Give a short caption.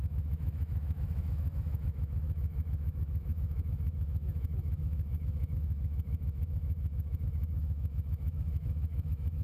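Motorcycle engine running steadily at cruising speed, a continuous low rumble with an even, fast pulse.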